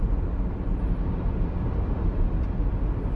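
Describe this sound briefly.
Steady engine and tyre noise inside the cabin of a moving car, a low even rumble without change.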